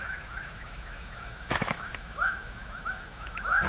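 An animal calling: a run of short, clipped notes, each rising and then falling, repeating about four times a second with a brief pause midway. Sharp clicks come about two seconds in and again near the end.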